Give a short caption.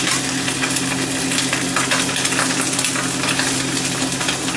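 Oil sizzling and crackling in a nonstick frying pan as beaten egg fries around a rice ball.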